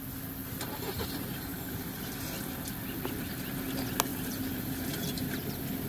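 Steady low drone of an idling safari four-wheel-drive vehicle's engine, with faint scattered ticks and chirps and one sharp click about three and a half seconds in.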